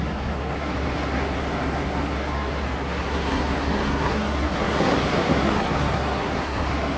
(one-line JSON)
{"title": "龍門村, Huxi Township - sound of the Waves", "date": "2014-10-21 11:19:00", "description": "At the beach, sound of the Waves\nZoom H2n MS+XY", "latitude": "23.55", "longitude": "119.68", "altitude": "6", "timezone": "Asia/Taipei"}